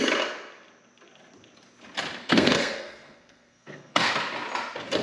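Knocks and thuds of tools and parts being handled while working on an electrical panel. The loudest is a heavy thud about two seconds in, followed by a run of clattering near the end.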